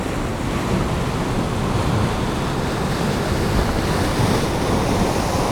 East Lighthouse, Battery Parade, Whitby, UK - east pier falling tide
east pier falling tide ... dpa 4060s clipped to bag to zoom h5 ...